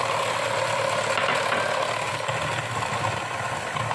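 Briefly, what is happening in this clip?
Electric hand mixer running steadily as it beats chunks of butter into a beaten egg and sugar mixture.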